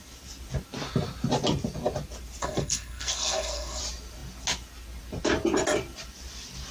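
Handling sounds on a workbench: a pencil rubbing on an MDF template board, with light clicks and a few sharp wooden knocks about four and a half and five and a half seconds in.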